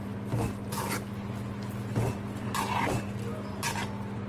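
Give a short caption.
A spoon clinking and scraping against a metal pan as a simmering spinach and mushroom curry is stirred, in irregular short knocks over a steady low hum.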